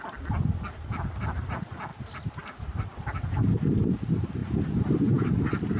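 A large flock of domestic ducks quacking, many short calls overlapping. A low rumble under the calls grows louder about three and a half seconds in.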